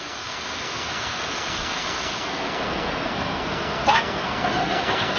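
Steady rush of running water, growing gradually louder, with a short rising squeak about four seconds in.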